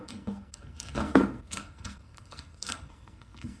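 Plastic spring clamps being pulled off a wooden mold box and dropped on a workbench: a string of sharp clicks and clacks, about six, the loudest at the very start.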